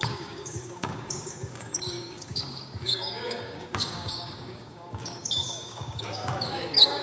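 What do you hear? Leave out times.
A basketball dribbled and bouncing on a hardwood gym floor amid players' shouts and calls.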